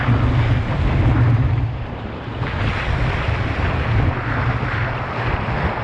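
Heavy wind buffeting on the deck-mounted camera's microphone over the rush of breaking whitewater around a surf kayak riding a wave, growing quieter over the last few seconds.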